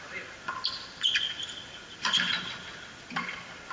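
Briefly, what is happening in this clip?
Frontenis rally.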